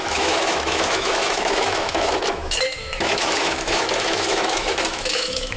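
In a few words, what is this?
ice cubes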